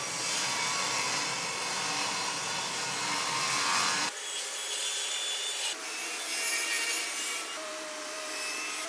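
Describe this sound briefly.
Bosch GTS 10 XC table saw started up: a few handling clicks.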